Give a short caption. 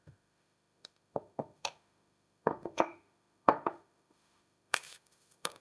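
Lotus speculoos cookies snapped and crumbled by hand into small glass tumblers, with many short crackles, a plastic wrapper crinkling and crumbs clinking on the glass.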